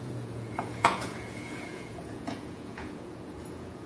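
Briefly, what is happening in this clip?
Scattered light knocks and taps as a wooden rolling pin, a flour tin and a ball of dough are handled on a round wooden rolling board.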